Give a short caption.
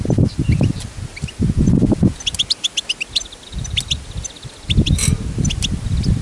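European goldfinches twittering: quick runs of short, high chirps throughout, exchanged between a caged bird and a wild one.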